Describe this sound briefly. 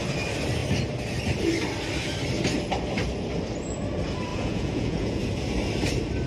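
A train hauled by diesel locomotive QSY 5214 on the move, with steady rolling noise of wheels on rails and occasional sharp knocks.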